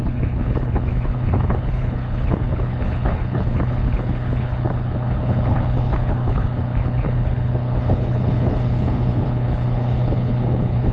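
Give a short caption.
Yamaha 150 hp outboard running steadily at cruising speed, about 24 mph, while towing a tube, with a constant low drone. Wind buffets the microphone over the engine.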